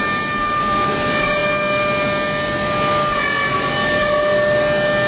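Ceramic milling cutter on a Starrag LX 251 cutting an Inconel turbine blade at high speed, with glowing chips thrown off as sparks. The cut makes a steady whine of several held tones over a hiss of cutting noise.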